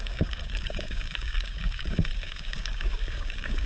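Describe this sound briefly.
Underwater sound picked up by a GoPro in its housing while freediving: water gurgling and sloshing against the camera.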